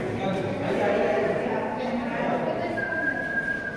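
Indistinct voices of people talking in a large hall. About three seconds in, a steady high whistle-like tone starts and holds without changing pitch.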